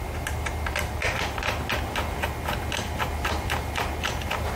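Phillips screwdriver driving a small screw into a bipod adapter bracket on a rifle stock, giving a run of faint, fairly even clicks about four or five a second as it is turned.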